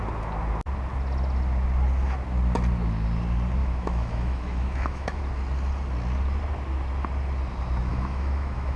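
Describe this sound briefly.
Steady low traffic rumble with a vehicle engine passing.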